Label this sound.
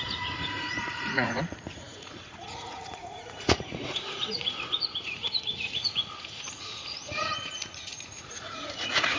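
bird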